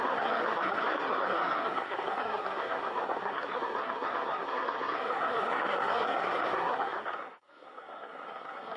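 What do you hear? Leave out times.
Diesel engines of Liebherr PR 736 crawler dozers working under load, a steady mechanical din.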